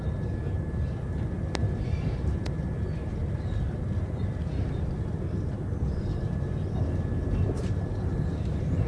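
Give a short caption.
Running noise of a passenger train heard from inside the carriage.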